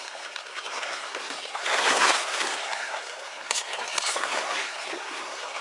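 Shallow creek water splashing and sloshing around hands working in it at the bank, over a running stream, with a louder burst of splashing about one and a half seconds in.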